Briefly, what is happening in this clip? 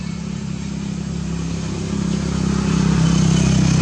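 A motor vehicle engine passing by.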